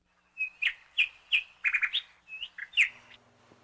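A run of about eight quick bird chirps, some with sharp downward sweeps, stopping about three and a half seconds in.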